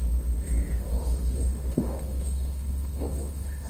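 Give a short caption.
British Shorthair cats purring steadily, a mother cat and her nursing kitten.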